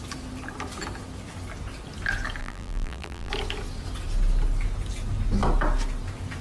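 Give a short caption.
Coffee poured from a small glass beaker into a glass flask of milk and ice.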